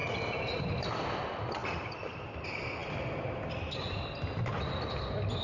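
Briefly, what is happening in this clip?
Badminton play on a sports-hall court: shoes squeaking and feet thudding on the floor, with sharp shuttlecock hits and background voices from the hall.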